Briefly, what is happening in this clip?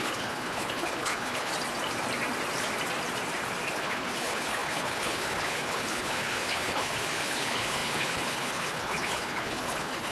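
Heavy rain falling steadily: an even, dense hiss of downpour.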